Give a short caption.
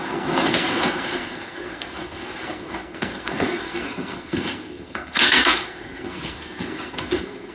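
Handling noises from a pushchair's seat unit and frame: low rustling of fabric and parts.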